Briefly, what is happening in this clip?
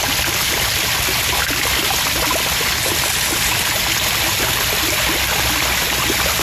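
Backyard pond waterfall running steadily, water spilling over rocks and splashing into the pond.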